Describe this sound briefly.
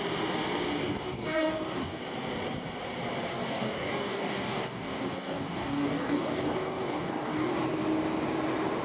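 Tsukuba Express TX-2000 series electric train braking into the station: its motor whine falls steadily in pitch as it slows, over rail and wheel rumble.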